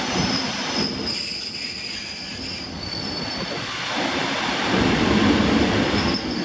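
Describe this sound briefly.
EN57 electric multiple unit running in along the platform, its rolling noise growing louder as it comes close.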